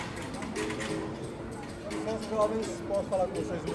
Calçadão de Londrina: Vendedor de berimbaus - Vendedor de berimbaus / Seller of berimbaus
Panorama sonoro: um vendedor de berimbaus tocava e cantava músicas tradicionais da capoeira em uma banquinha improvisada próximo à Praça Willie Davids. Nas proximidades, várias pessoas circulavam pelo Calçadão, veículos trafegavam pelas ruas e locutores de lojas anunciavam produtos e ofertas. Ainda, um homem abordava as pessoas na tentativa de vender docinhos.
Sound panorama: A berimbaus salesman played and sang traditional capoeira songs on an improvised stool next to Willie Davids Square. Nearby, several people circled the boardwalk, vehicles drove through the streets, and announcers advertised products and offers. Still, a man approached people in an attempt to sell sweets.